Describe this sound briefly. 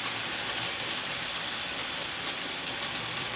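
N-gauge model freight train running around a tight curve of track: a steady hiss of many small wheels rolling on the rails.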